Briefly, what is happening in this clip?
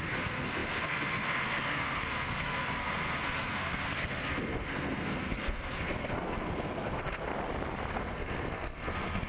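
A 2010 John Deere 9630T track tractor's diesel engine running steadily.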